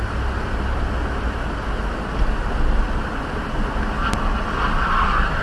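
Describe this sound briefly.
Steady road and engine rumble of a car heard from inside the cabin.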